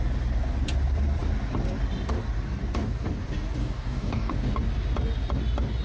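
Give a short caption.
Meat cleaver chopping roast pork on a thick round wooden chopping block.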